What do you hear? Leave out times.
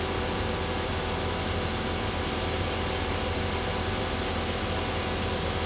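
Compressed-air cup spray gun hissing steadily as it atomizes ceramic glaze onto a pot, with a steady low hum underneath.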